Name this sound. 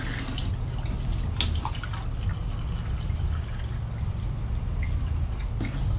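water pouring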